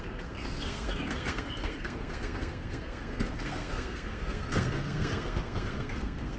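City street ambience: a steady low hum of traffic, with small birds chirping a few times near the start and a brief louder rush about four and a half seconds in.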